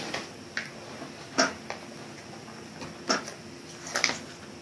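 Foil Pokémon booster pack being handled and opened by hand: a few short crinkles and rustles spaced through an otherwise quiet stretch, the loudest about one and a half seconds in and again just past three seconds.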